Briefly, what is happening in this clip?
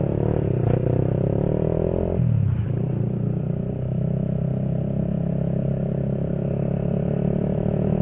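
Honda CB150R's single-cylinder engine running on the move.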